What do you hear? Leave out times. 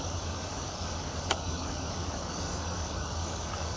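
Steady high, even chirring of insects in the brush.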